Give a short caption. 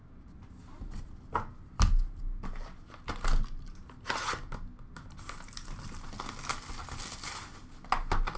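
An Upper Deck SP Authentic hockey card pack being torn open and its wrapper crinkled, with the cards handled.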